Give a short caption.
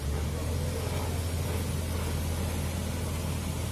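Excavator's diesel engine running steadily with a deep hum.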